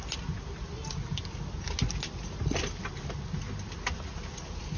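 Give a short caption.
Light metallic clinks and jingles of a carabiner clip on an earbuds case being handled, a few sharp clicks among them, over a steady low rumble inside a car cabin.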